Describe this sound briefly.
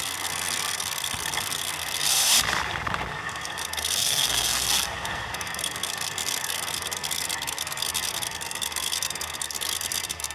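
Pulling tractor's V8 engine with open individual exhaust stacks, heard from on board.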